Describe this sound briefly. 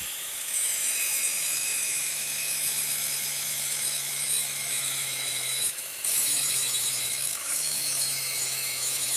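Angle grinder with an abrasive disc grinding a coil-spring steel knife blank clamped in a vise.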